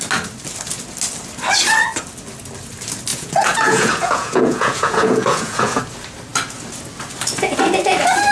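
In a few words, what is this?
raccoon dog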